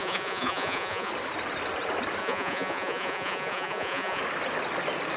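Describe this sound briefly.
Steady rush of river water flowing past.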